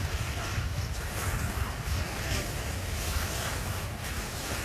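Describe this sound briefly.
Wind buffeting the microphone as an uneven low rumble, over the running of outboard boat motors and water at the dock.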